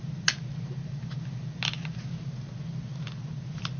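A small plastic squeeze tube of moisturizer being opened and handled: a sharp click about half a second in, another near two seconds, and a few fainter ticks, over a low steady hum.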